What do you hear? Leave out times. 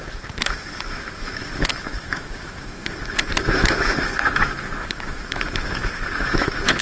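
Mountain bike descending a dirt trail: the tyres rolling over dirt, with irregular knocks and rattles from the bike over bumps and roots.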